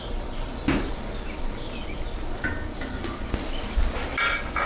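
Metal clinks and knocks as a Farmall MD front wheel hub and its bearing parts are handled and slid onto the spindle: one sharp knock about a second in, then scattered lighter clinks, some briefly ringing, near the end.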